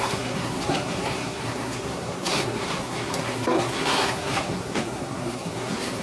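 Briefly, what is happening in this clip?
Scattered rustling and light clicks of ribbon, grapevine and silk-flower stems being handled and tucked into a grapevine wreath.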